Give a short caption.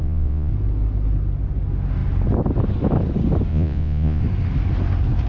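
Four-wheel-drive vehicle's engine running at low speed with tyre and road noise over rough dirt and rock.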